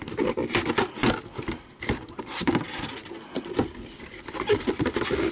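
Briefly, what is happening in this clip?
Hands handling and opening trading-card packaging: irregular sharp clicks and taps with rustling in between.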